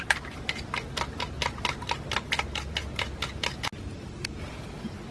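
Eggs being beaten in a small bowl with a wooden utensil, which clicks against the bowl about five times a second. The clicking stops abruptly a little before four seconds in.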